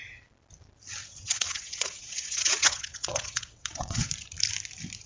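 Dry fallen oil-palm fronds crackling and rustling as they are handled and pushed aside, in a dense run of crisp crackles starting about half a second in, with some water sloshing in the pool.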